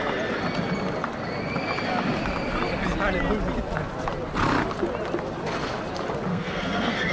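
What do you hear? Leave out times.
Many people talking at once in a horse market, with a horse whinnying in high pitched calls and scattered hoof knocks.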